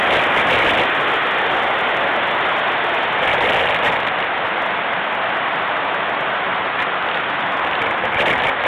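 Mountain bike being ridden over a rough forest trail, heard through a handlebar-mounted camera: a loud, even rush of wind and rattling, with a few sharper knocks near the end.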